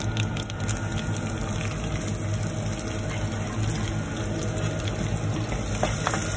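Chopped garlic sizzling in hot oil with mustard, fennel and fenugreek seeds in a steel kadai: a steady frying hiss. A metal ladle stirs and scrapes the pan about five and a half seconds in.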